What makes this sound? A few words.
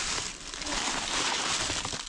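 plastic bag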